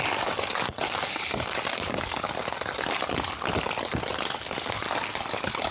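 Food frying in a cast iron skillet: a steady sizzle full of small crackles and pops of spitting fat.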